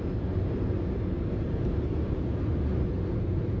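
Steady low rumble of road and engine noise inside the cab of a cargo vehicle cruising at motorway speed.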